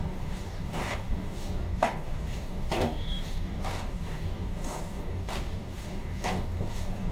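Spatula scraping and stirring a crumbly roasted besan-and-rava ladoo mixture in a nonstick kadhai, in short strokes about once a second, over a steady low hum.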